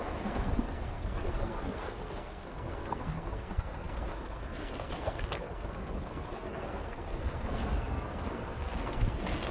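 Sea water washing and splashing against concrete breakwater blocks, with wind rumbling on the microphone. A single sharp click comes about five seconds in.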